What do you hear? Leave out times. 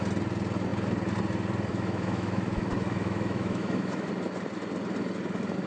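Yamaha G2 golf cart's small engine running steadily.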